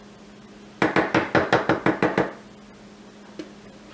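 A quick run of sharp knocks on a hard surface, about nine in a second and a half, followed by a single faint tap near the end.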